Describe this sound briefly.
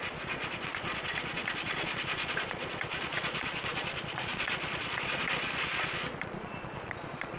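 A small stiff-bristled brush scrubbing dirt and gunk off a copper contact piece from a service fuse block, in three long stretches of brisk rubbing with short pauses between them. Scattered light clicks come through the whole time.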